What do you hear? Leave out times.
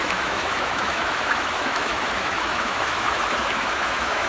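Shallow creek running over rocks and stones.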